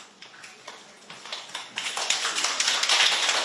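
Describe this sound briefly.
Audience applauding.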